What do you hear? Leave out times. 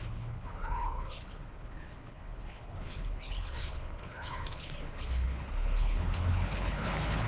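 Handling noise from fitting a smartphone into the clamp of a phone holder on a microphone-stand arm: scattered clicks and knocks of the clamp and ball joint.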